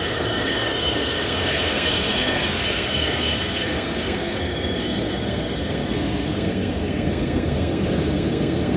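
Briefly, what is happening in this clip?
Boeing 737-200's Pratt & Whitney JT8D jet engines running at taxi power as the airliner rolls past and turns away: a steady jet rumble.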